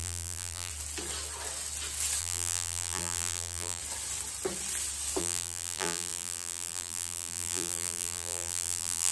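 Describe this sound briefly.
Rice frying in a nonstick pan with a steady sizzle.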